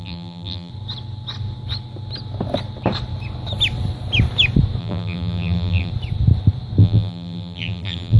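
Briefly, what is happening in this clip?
Indian Runner ducklings peeping.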